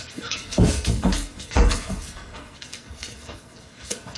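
Footsteps and light clicks on a tiled hallway floor, with two dull thumps about one and two seconds in, then fainter taps.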